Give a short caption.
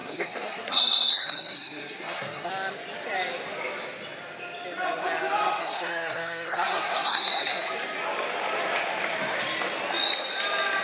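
Voices and chatter in a gymnasium, with a volleyball bouncing on the hardwood floor and several short high sneaker squeaks.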